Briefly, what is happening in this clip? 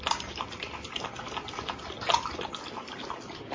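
A small dog eating wet food from a stainless steel bowl: irregular wet lapping, slurping and chewing of chicken and chayote in broth.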